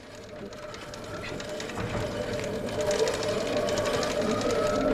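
A dense crackling buzz with a steady hum fades in from silence and grows steadily louder, while a thinner whine slowly rises in pitch.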